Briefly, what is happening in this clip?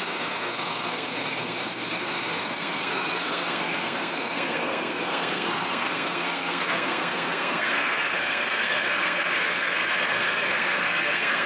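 Hwacheon C1 CNC turning center rough-turning the outside diameter of an AL 6061 aluminium part, with a steady machining noise under high whining tones.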